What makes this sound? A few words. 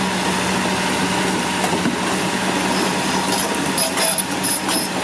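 excavator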